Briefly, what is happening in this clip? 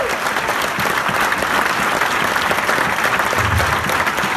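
A large crowd applauding steadily, audience and performers clapping together.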